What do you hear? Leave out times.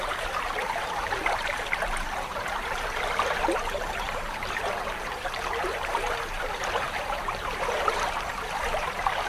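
Water babbling steadily over stones in a small brook, falling from a spout of stacked flat stones in a little cascade.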